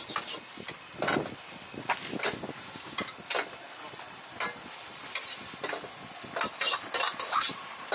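Metal ladle clanking and scraping against a wok as egg fried rice is stir-fried and tossed, in irregular strikes with quick runs of clanks near the start and again near the end, over a steady hiss from the gas flame and the frying.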